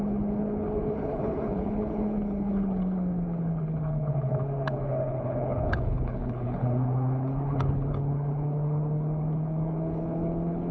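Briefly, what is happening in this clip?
Car engine heard from inside the cabin while being driven hard around a race circuit.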